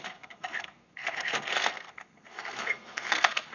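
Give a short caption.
Hands handling small plastic pieces.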